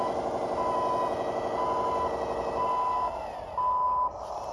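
Simulated wheel-loader diesel engine sound and a reversing beeper, both produced by the ESP32 sound and light controller in a 3D printed 1:14 RC Volvo L120H loader; the beeper sounds five times, about once a second. A little over three seconds in the engine sound drops away, leaving a duller hiss under the last beep.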